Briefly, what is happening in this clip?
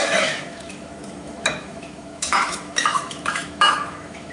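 Steel spatula stirring and scraping against the inside of an aluminium pressure cooker pan, in about seven short bursts of clinks and scrapes with pauses between. A faint steady hum runs underneath.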